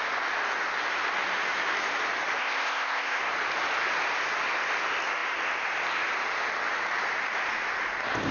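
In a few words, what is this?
applause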